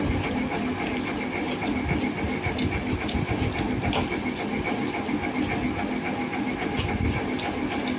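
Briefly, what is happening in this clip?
Eating sounds: fingers mixing rice and curry on a steel plate and chewing, with scattered small clicks and smacks over a steady background hum.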